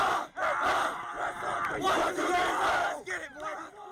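A team of football players in a huddle shouting together, many voices at once. The shouting thins out to a few separate voices in the last second.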